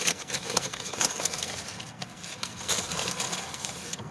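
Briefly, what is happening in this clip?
Paper fast-food sandwich wrapper crinkling and rustling as it is handled and opened, in quick irregular crackles.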